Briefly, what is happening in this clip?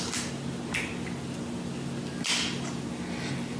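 Crab leg shells being cracked and snapped apart by hand.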